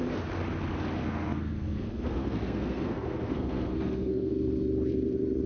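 Yamaha R1's crossplane inline-four with an Austin Racing exhaust, heard from the saddle while riding, with wind noise over it. The engine note changes about half a second in, then holds steady.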